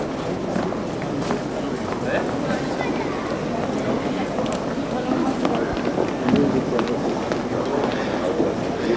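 Busy pedestrian-street ambience: indistinct chatter of passers-by with scattered footsteps on paving, at a steady level.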